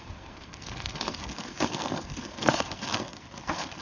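Plastic bags crinkling as they are handled, in irregular rustles that begin about a second in.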